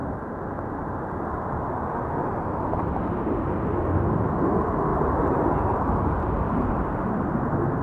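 Distant jet rumble from a Blue Angels display jet flying out of sight, swelling slowly to a peak about five and a half seconds in and easing a little toward the end.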